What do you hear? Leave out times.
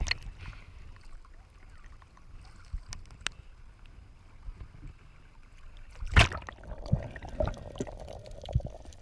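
Underwater sound through a waterproofed action camera: muffled water movement and a low rumble that swells and fades.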